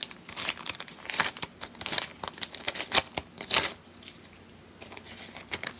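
A paper envelope being torn open by hand: a run of irregular ripping and crinkling noises for about four seconds, then quieter rustling of paper as the contents are handled.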